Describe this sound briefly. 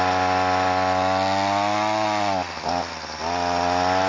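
Hecht 124R brush cutter's small two-stroke engine starting suddenly and running unevenly.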